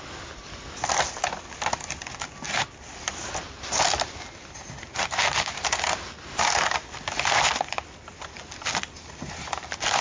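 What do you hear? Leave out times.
Cotton tea towel rustling and crinkling in irregular bursts as hands grip and work a hot adjustable stainless-steel square ring mold to loosen it from baked shortbread.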